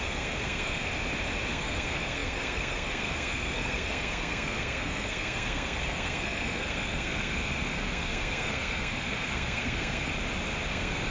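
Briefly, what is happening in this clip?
Rushing whitewater rapids and a waterfall, loud and steady throughout.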